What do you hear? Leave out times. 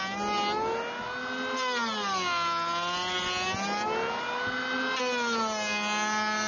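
Two-stroke chainsaw running at high revs, its pitch repeatedly sagging and recovering as it cuts into wood.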